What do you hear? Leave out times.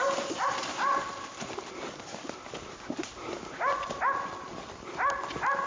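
Hunting bay dog barking ahead, about eight short barks in bunches of three, two and three: the dog baying a wild hog. Footsteps crunch and rustle through brush throughout.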